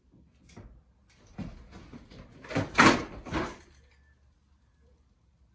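Mountain bike riding over a homemade wooden ramp out of a shed: a string of knocks and rattles from the tyres on the boards, loudest about two and a half seconds in, then dying away as the bike leaves the ramp.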